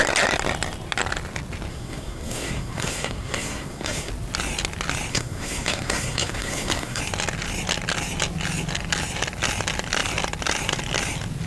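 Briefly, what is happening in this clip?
Aerosol spray-paint can hissing as silver paint is sprayed onto a motorcycle engine in repeated straight passes, with small crackles and sputters.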